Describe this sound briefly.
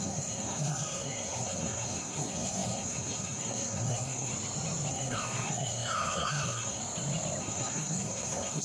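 Steady, high-pitched insect chorus buzzing without a break. A few faint, short bird calls sound over it now and then.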